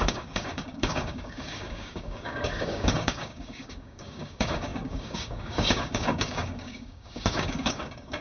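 Boxing gloves thudding into a heavy punching bag in short flurries of punches, with brief pauses between combinations.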